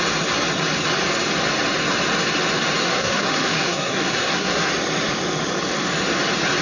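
Propane torch burning with a steady hiss, its flame held on a drill horn to melt silver solder.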